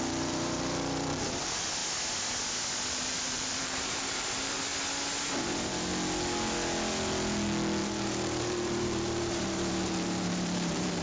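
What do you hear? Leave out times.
A 1968 Camaro SS drag car's V8 running hard on a chassis dynamometer, very loud.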